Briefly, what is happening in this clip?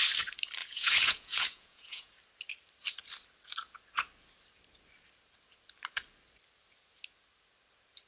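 Hands squeezing and kneading pink slime.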